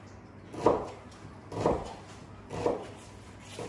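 A kitchen knife slicing onions on a plastic cutting board, four strikes about a second apart.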